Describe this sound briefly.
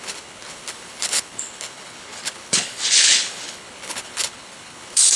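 Scattered metal clicks, knocks and scrapes as the steel hinge bar holding a trailer's loading ramps is worked loose and slid out.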